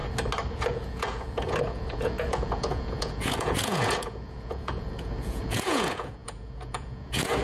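Metal clicks and clinks of tools and sockets against the suspension, then an impact wrench driving in a lower control arm mounting bolt in short bursts, each one winding down with a falling whine, twice, with another brief burst near the end.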